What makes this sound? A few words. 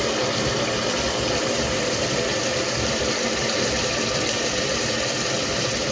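noise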